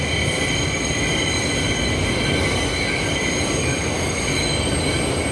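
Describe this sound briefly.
Interior running noise of an R160B Siemens subway car in motion: a loud, steady rumble of wheels on track.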